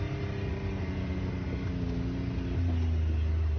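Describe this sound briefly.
Side-by-side UTV engine running under varying throttle, heard from inside the open cab; its pitch climbs and dips several times.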